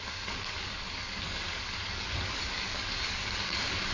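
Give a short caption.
Fusilli and speck sizzling in a frying pan over a raised gas flame as they finish cooking in the sauce, stirred with a wooden spoon; a steady frying hiss that grows slightly louder, with a few faint knocks of the spoon.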